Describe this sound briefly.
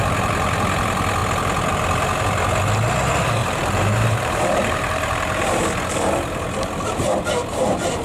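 Truck engines running steadily at idle as a pickup brush truck drives slowly by and pulls onto the grass.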